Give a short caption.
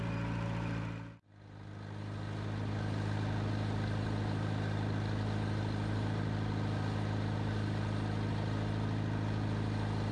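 Allis-Chalmers WD45 tractor's four-cylinder engine running at a steady speed while pulling a grain drill.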